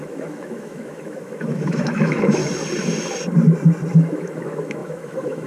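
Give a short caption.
Scuba breathing through a regulator underwater.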